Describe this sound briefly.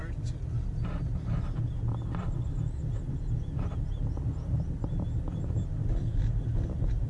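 Car cabin noise while driving: a steady low rumble of engine and road, with scattered light knocks and clicks from inside the car.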